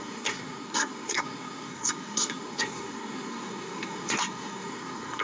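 Oracle cards being shuffled by hand: soft, irregular clicks and taps as the cards slide and knock together, with one louder snap about three-quarters of the way in.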